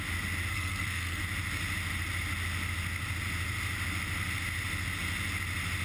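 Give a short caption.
Ski plane's piston engine and propeller running steadily as the plane moves on its skis over snow.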